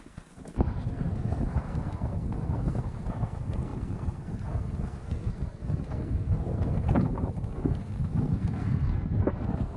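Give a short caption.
Wind blowing across the microphone of an action camera.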